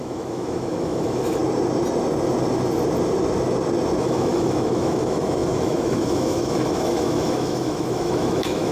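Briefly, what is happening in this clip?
Hand hammer blows on a steel wok blank being dished into a hollow in a wooden stump.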